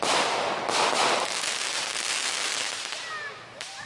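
Fireworks going off: a sharp bang just after the start, then a few seconds of dense crackling with a few louder pops, fading away near the end.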